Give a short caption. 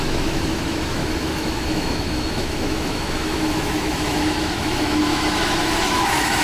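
Loaded container wagons of a freight train rolling past: a steady rumble of steel wheels on the rails, with faint squealing tones coming and going.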